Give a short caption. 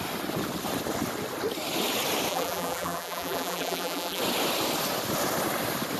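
Small waves washing up onto a pebble shore, swelling and falling back several times, with wind buffeting the microphone.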